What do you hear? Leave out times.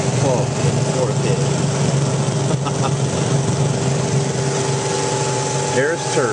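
Harris Pelton-wheel hydro turbine running under the water jets of three to four nozzles: a steady machine hum and whine over the hiss of spraying water.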